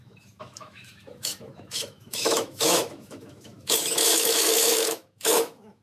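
Cordless drill driving screws into wood: a few short trigger pulls, then a steady run of just over a second, then one more short burst near the end.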